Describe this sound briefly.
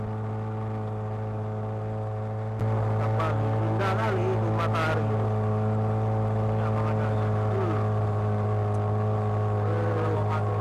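Small wooden fishing boat's inboard engine running steadily under way, a loud low drone.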